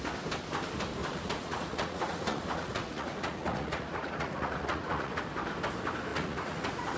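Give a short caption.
A.K. Robins flood-style washer and incline cleated belt conveyor running, with a steady rhythmic clacking from the machine over the hiss and splash of water from the spray bars.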